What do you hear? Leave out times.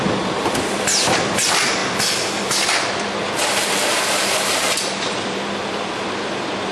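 Automatic case-packing line running, with a steady machine hum and rolling conveyor noise as cartons of 5-litre oil jugs move through it. The run is broken several times by louder, brief rushes of noise from the machinery.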